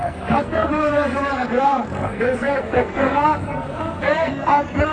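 Continuous fast talk from a commentator calling the timing, with tractor engines running underneath.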